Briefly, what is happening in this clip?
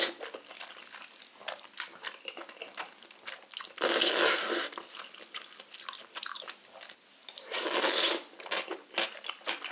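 A person eating spicy Buldak noodle soup close to the microphone.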